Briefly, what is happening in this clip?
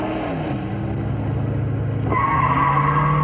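Car engine revving hard and changing pitch as the car speeds away.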